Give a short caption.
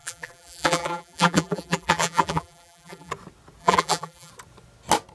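Plastic cassette tape being handled and pushed into a portable cassette player's tape well, with clattering and a string of clicks.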